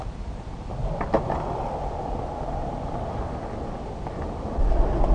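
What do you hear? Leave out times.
Skateboard on concrete.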